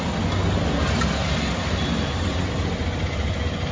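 A vehicle engine idling steadily, with a low, even rumble.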